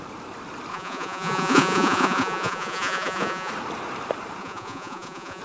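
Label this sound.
water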